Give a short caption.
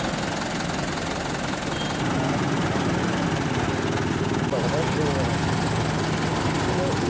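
Street noise at night: a vehicle engine running steadily, with people talking in the background. The sound changes abruptly several times, at cuts between clips.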